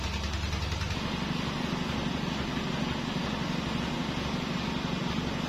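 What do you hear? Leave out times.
Band sawmill running, a steady mechanical drone as a log is fed past the blade.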